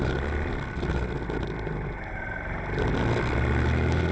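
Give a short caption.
Suzuki RV125 VanVan's single-cylinder four-stroke engine idling.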